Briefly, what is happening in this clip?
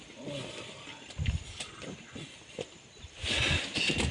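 Male lions licking at close range: irregular wet clicks and soft low thumps.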